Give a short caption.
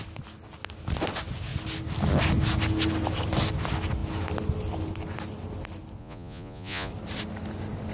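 Footsteps walking over grass and leaf litter: irregular rustling, crunching steps with handling noise from a handheld camera, a louder rustle just after it begins.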